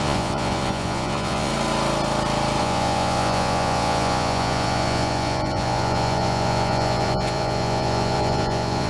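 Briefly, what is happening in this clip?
John Deere 314 lawn tractor's engine running steadily.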